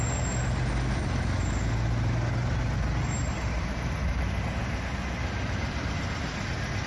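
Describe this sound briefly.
Road traffic of heavy trucks running and passing close by, a continuous low rumble that swells and eases slightly as vehicles go past.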